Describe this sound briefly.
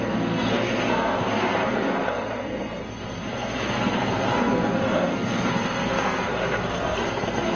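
Sikorsky S-64 Skycrane firefighting helitanker flying overhead with its snorkel hose hanging.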